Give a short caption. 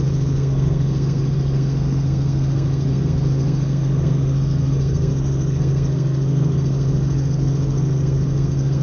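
Helicopter in flight: a loud, constant low drone from rotor and engine, with a thin steady high whine above it.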